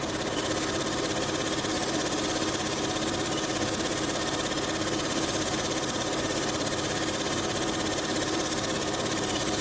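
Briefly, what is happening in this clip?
Film projector running: a steady, unchanging mechanical whir.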